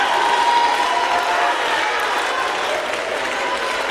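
Church congregation applauding, with a few voices calling out early on; the clapping eases off slightly toward the end.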